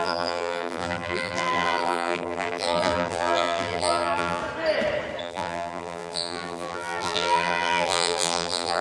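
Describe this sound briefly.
Basketball game sounds echoing in a large gymnasium: a ball dribbled on the hardwood floor, with players, coaches and spectators calling out.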